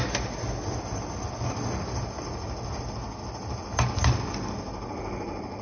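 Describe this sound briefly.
Screwdriver and small screws clicking and tapping against the plastic bottom casing of a Sony Vaio laptop as the screws are put back.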